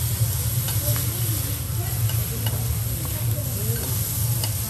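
Meat sizzling on a steel teppanyaki griddle while two metal spatulas scrape and clack against the plate, chopping and turning the pieces, with scattered sharp ticks over the steady sizzle. A low steady hum runs underneath.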